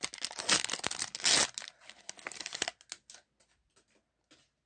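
Foil trading-card pack wrapper being torn open and crinkled by hand: a dense crackling for about three seconds, then a few light crinkles that fade out.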